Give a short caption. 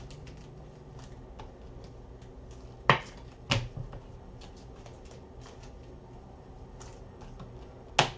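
Trading cards and packaging handled on a tabletop.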